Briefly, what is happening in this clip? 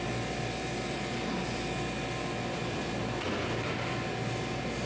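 A metal scraper pushed hard across a chocolate-coated work table, scraping up chocolate fans.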